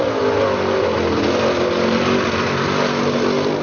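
Unlimited mud bog buggy's engine held at high revs, its pitch dipping slightly and climbing again, as the tyres churn through the mud pit.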